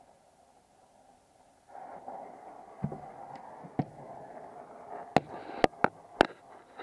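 Brazing torch flame hissing steadily at a copper joint, much louder from about two seconds in. Several sharp taps and clicks come in the second half.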